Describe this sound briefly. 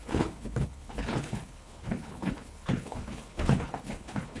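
Footsteps on wooden porch boards.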